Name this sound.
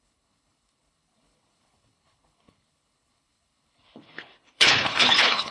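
glass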